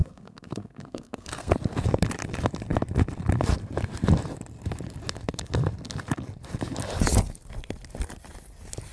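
Rustling and crackling handling noise from a handheld phone rubbed against hair and clothing, with many irregular clicks and knocks.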